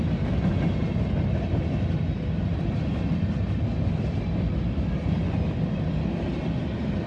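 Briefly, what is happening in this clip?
Covered grain hopper cars of a freight train rolling past close by: a steady rumble of wheels on rail, with irregular clicks as the wheels cross rail joints.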